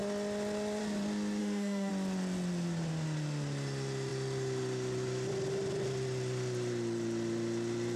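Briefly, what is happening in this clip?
Motorcycle engine running hard under the rider, recorded by a camera mounted on the bike.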